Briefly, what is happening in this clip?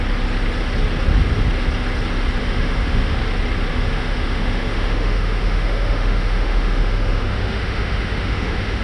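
Nissan NT400 Cabstar's diesel engine running steadily, driving the Isoli PT160 boom lift's hydraulics while the boom is raised.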